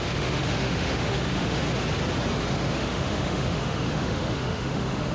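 Microphone recording from the surface of Venus made by the Soviet Venera 13 and 14 landers: a steady hiss of noise with no distinct events, starting just after a brief moment of silence.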